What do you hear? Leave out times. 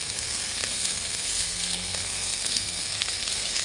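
Thin pork slices sizzling steadily on the hot ribbed plate of an electric grill.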